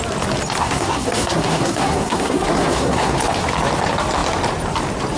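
Street ambience of irregular clip-clop steps knocking on hard ground, with a faint murmur of distant voices in the middle.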